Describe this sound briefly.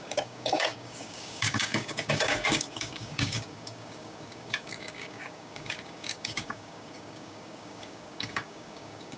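Clicks and light clatter of small hard parts being handled, the cells and casing of a battery pack under test.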